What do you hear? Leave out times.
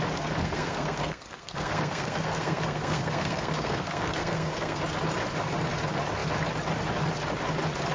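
Steady rain falling, with water running down a metal rain chain.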